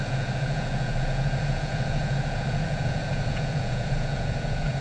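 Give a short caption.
Cessna 182's piston engine and propeller running steadily on final approach, heard from inside the cockpit.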